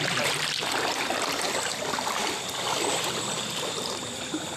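Floodwater sloshing and splashing steadily around people wading through it, with small irregular splashes.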